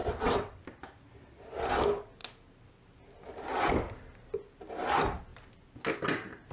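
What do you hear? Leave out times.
Carving blade slicing into green birch, hollowing out the bowl of a wooden mug.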